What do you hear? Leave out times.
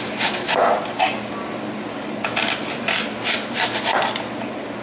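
Chef's knife slicing a red onion on a wooden cutting board: short quick runs of knife strokes tapping the board, separated by brief pauses.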